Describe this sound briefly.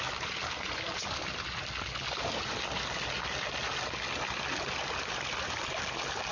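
Water pouring and trickling steadily into a fish pond.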